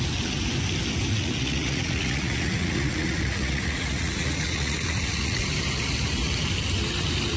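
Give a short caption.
Steady rain falling on foliage, wet paving and a pond, an even hiss of water.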